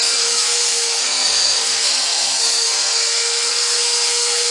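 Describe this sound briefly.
Esky Honey Bee King V3 electric RC helicopter running with its skids on the ground: a steady high motor-and-gear whine over the whir of the rotor, its pitch wavering slightly as it is slid around on its training gear.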